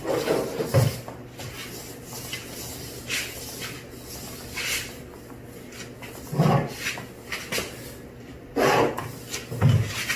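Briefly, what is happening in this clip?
Small foam paint roller worked in a plastic paint tray and rolled across a wooden cabinet door: irregular soft knocks and rubbing, a few sharper taps among them.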